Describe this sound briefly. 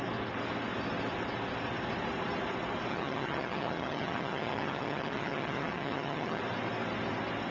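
Piper Super Cub floatplane's piston engine and propeller running steadily, with a constant low tone and no change in pitch or level.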